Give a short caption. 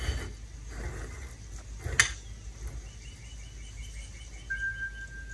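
Tarot cards being handled: faint rustles and light taps.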